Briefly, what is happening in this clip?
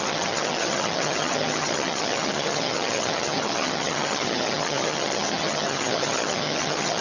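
Steady rushing noise of a swollen, muddy river in flood, even and unbroken.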